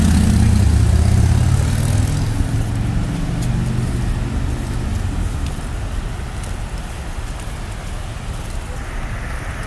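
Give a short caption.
Street traffic in a slow convoy.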